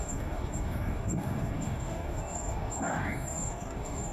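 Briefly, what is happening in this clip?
Street ambience.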